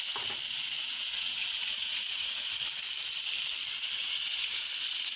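Pork ribs frying in hot oil in a pan, a loud, steady, high-pitched sizzle.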